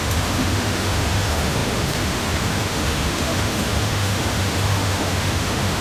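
Steady hiss of rain falling on a hard open terrace floor, with a few sharp ticks of single drops.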